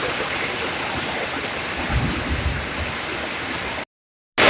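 Steady hiss of rain falling on pond water. Near the end the sound cuts out for half a second, then returns as a sudden loud rush of noise.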